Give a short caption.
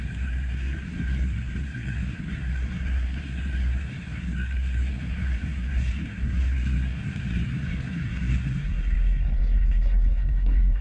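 Piper Warrior's four-cylinder piston engine and propeller running at take-off power during the roll along a grass runway: a loud, steady drone.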